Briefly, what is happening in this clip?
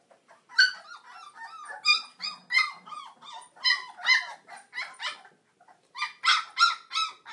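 A litter of three-week-old Cane Corso mix puppies yelping and whining.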